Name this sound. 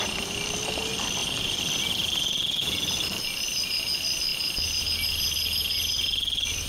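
crickets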